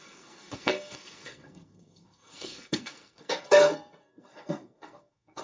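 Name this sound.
tripod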